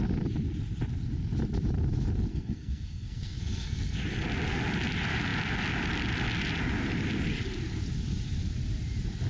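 Wind buffeting a moving action camera's microphone as it follows a snowboarder downhill, a steady low rumble. From about three and a half to six and a half seconds in, a louder hiss of a board edge scraping across packed snow is heard.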